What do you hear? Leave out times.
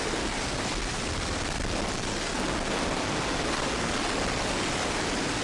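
Typhoon-force wind blowing hard against the microphone: a loud, steady rush with deep, rumbling buffeting.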